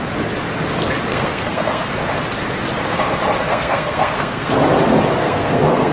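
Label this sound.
rain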